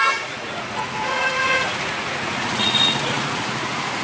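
A vehicle horn honks once, about a second in, a steady held tone lasting just under a second, over continuous street traffic noise.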